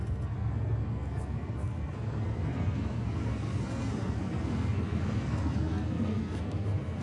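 A steady low rumble of a running motor, unbroken throughout, with a few faint clicks above it.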